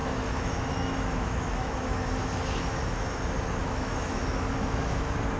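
Emax 2206 brushless electric motor spinning an 8-inch APC prop on a small RC 3D foam airplane in flight. It gives a steady drone at a nearly constant pitch.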